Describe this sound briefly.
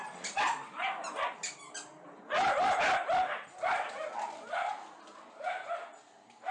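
Miniature schnauzers barking and yapping in quick barks during play.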